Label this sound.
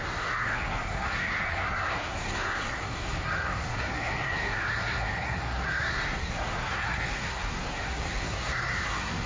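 bird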